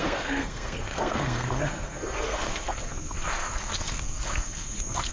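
Short, irregular splashes of river water around a cast net being worked in the water.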